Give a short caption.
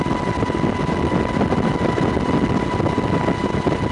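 Steady engine and rotor noise of the helicopter carrying the camera: a dense rushing noise with constant high whine tones on top.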